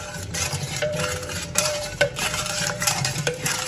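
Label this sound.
stirring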